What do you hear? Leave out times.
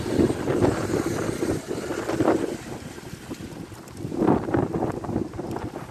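City street traffic noise.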